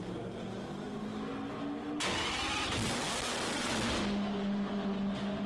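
Ligier JS17's Matra V12 running at idle, revved hard once about two seconds in for about two seconds, then settling back to a steady idle.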